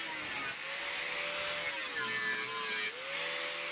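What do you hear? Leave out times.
Angle grinder with a cut-off disc cutting relief cuts into a steel knife blank: a grinding hiss over the motor's whine, which drops in pitch each time the disc bites and picks up again between cuts.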